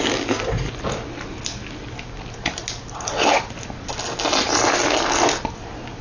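Close-up eating sounds: boiled shrimp being peeled by hand, the shells crackling, mixed with wet chewing. The crackles come in scattered bunches and are fullest in the second half.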